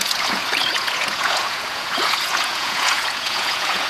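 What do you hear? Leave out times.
Shallow water lapping and trickling along the hull of a small boat: a steady splashy hiss with scattered small drips and ticks.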